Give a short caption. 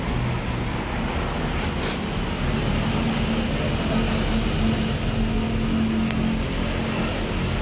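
Steady low rumble of background motor traffic.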